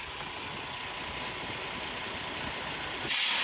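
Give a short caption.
Peterbilt 386 truck tractor's diesel engine pulling along.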